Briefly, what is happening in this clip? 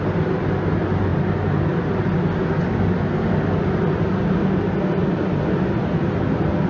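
Steady mechanical hum, with a constant low drone under a rush of air, unchanging throughout.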